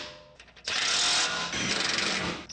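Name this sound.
impact driver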